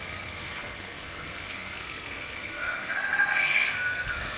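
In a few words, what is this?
rooster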